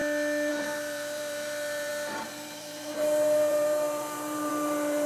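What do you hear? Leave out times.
CNC engraving machine's spindle whining steadily at speed.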